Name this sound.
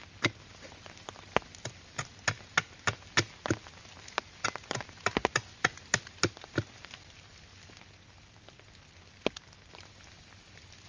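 campfire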